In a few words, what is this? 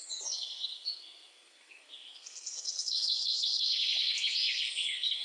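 bird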